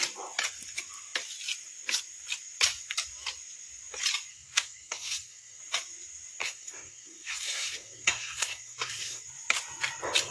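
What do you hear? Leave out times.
Metal spoon stirring a wet bread-and-semolina batter in a steel bowl, clinking and scraping against the bowl in quick, irregular taps.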